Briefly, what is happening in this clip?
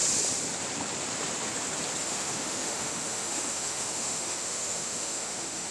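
Steady rush of flowing water.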